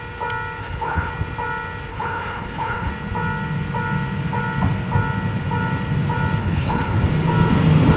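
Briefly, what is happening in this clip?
A level-crossing bell rings in quick, even pulses while a single-car diesel railcar approaches.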